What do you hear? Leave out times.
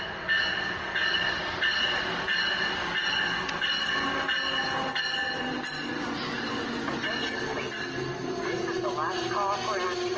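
Amtrak Northeast Regional train, led by an ACS-64 electric locomotive, approaching and pulling into the station. It grows steadily louder.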